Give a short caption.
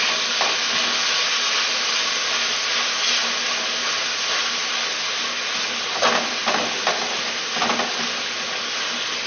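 Ground beef frying in oil in a skillet, sizzling steadily, with a few sharp clicks and pops.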